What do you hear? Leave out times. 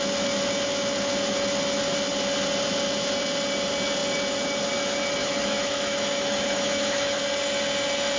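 HolzMann HOB 305PRO planer-thicknesser running steadily with a constant whine.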